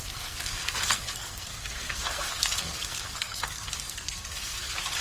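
Water trickling and splashing in a shallow, muddy rice-field pool, with many small irregular splashes as the pool is scooped out.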